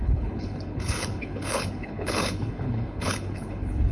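A taster slurping red wine in the mouth, drawing air through it to aerate it: four short hissy sucks, the first about a second in and the rest roughly half a second to a second apart.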